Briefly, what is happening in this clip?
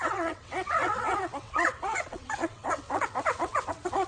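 Young Labrador retriever puppies whimpering: many short, high calls in quick succession, some sliding up and down in pitch.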